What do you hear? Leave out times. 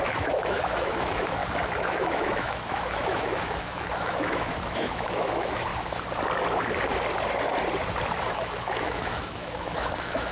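Legs wading through shallow river water.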